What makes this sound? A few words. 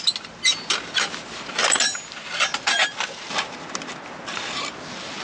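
cookware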